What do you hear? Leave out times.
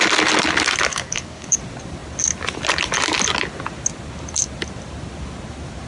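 Clear plastic zip bags of acrylic beads crinkling as they are handled.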